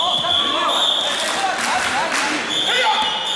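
Voices shouting and sudden thuds of a taekwondo bout in a hall. A steady high-pitched tone sounds for about a second and a half at the start and comes back for the last second.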